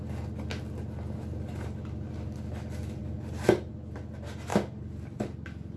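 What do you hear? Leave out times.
Cardboard parcel and its packaging being handled and opened: scattered light clicks, taps and rustles over a steady low hum.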